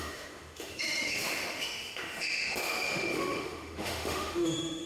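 Badminton doubles rally: rackets striking the shuttlecock in sharp hits, mixed with court shoes squeaking on the court mat, in a large hall. There are several hits and squeaks, spread through the rally.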